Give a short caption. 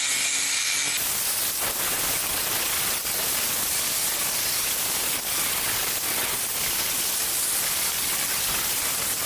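Angle grinder with a flap disc grinding rusty steel clamped in a bench vise, throwing sparks.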